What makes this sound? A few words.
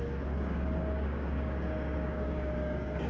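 farm machinery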